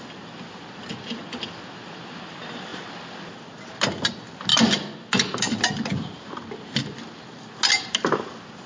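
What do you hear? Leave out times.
Metal clinking and clattering as the Peugeot 406's rear drum brake shoes, return springs and adjuster strut are unhooked and lifted off the backplate by hand. It is an irregular run of sharp clicks and clanks.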